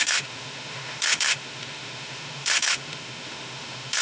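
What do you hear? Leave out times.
Single-lens reflex camera shutter firing in continuous-shooting bursts.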